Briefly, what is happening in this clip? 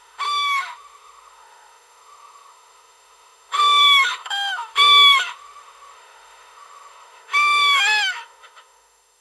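Common cranes trumpeting.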